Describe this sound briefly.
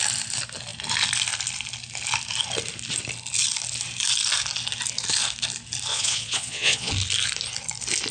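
Close-up eating sounds of crispy Kyochon Honey Combo fried chicken being bitten into and chewed.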